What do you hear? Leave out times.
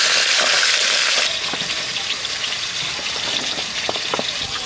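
Pieces of snakehead fish sizzling as they fry in hot mustard oil in a wok, with scattered clicks of a spatula turning them.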